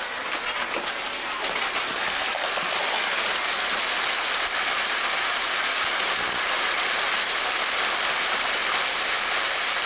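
Water gushing from an open fire hydrant and splashing onto the pavement: a steady rushing hiss, with a few sharp taps in the first few seconds.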